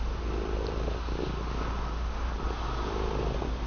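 A domestic cat purring steadily.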